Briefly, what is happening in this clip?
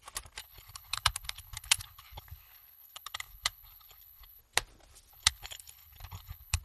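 Plastic bottom covers of an HP 6xx-series laptop being fitted and pressed into place: irregular clicks, taps and snaps of plastic handling with dull knocks on the table.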